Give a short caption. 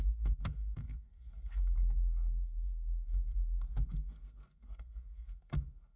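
Factory Ford Mustang radio's metal chassis being wiggled and tugged out of the dash opening, free of the rubber mount held by pressure at its back: irregular clicks, knocks and rattles of metal against plastic trim, with stretches of low rumble from the tugging.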